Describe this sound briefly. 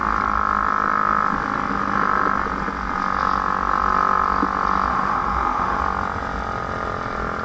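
Small motorbike engine running as it follows the downhill skater, its pitch drifting slowly up and down with the throttle, over low wind rumble on the microphone.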